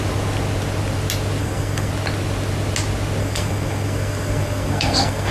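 A handful of faint, separate clicks from a steel hook pick working the spool pins inside a Master Lock 570 padlock, over a low steady hum. The picker is still searching for the binding order.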